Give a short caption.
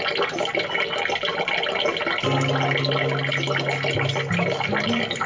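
Light clinks and knocks of steel kitchen containers being lifted off a shelf and wiped, over a faint steady watery hiss.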